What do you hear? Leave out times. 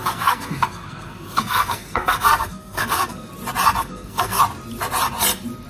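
Small knife slicing bacon into thin strips on a wooden cutting board.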